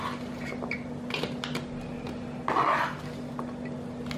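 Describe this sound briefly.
A knife chopping a peeled prickly pear cactus pad (nopal) on a plastic cutting board.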